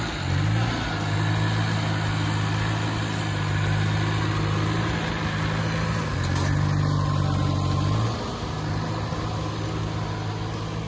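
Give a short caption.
Truck-mounted forklift's engine running as it drives with a load.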